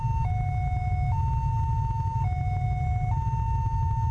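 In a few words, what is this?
crossing siren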